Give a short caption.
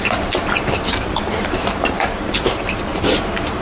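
Crunching and chewing of crispy deep-fried seven-striped barb fish pieces, fried until the bones can be eaten too. Irregular crisp crackles.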